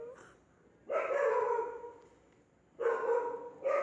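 A dog barking several times in separate bursts, one of them drawn out for nearly a second.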